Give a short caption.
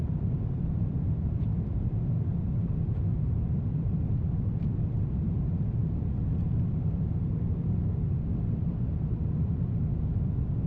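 Steady, deep cabin noise of a Boeing 777-300ER airliner in flight, with a few faint clicks.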